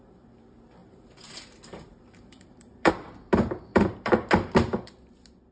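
Metal spatula knocking against a metal baking tray: a few faint clicks, then a quick run of about seven sharp taps starting about two and a half seconds in.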